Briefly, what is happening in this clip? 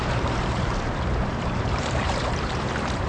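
Rush of a high, fast-flowing river, a steady even noise of moving water.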